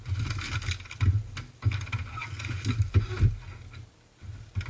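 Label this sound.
metal tools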